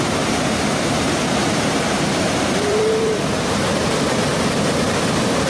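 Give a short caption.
Cauldron Falls, a waterfall on Walden Beck, pouring steadily into its pool: a loud, even rush of falling water.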